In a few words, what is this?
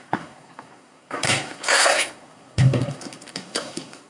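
cordless drill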